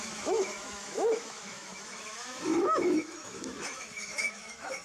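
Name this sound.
dog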